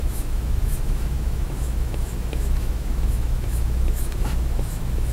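Apple Pencil's tip scratching and tapping on an iPad's glass screen while drawing: faint short strokes, about two a second, with a few light clicks.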